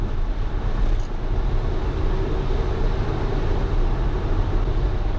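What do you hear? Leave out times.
Volvo S60 R's turbocharged 2.5-litre inline-five heard from inside the cabin at Autobahn speed, under steady tyre and wind noise.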